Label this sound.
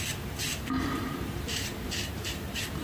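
safety razor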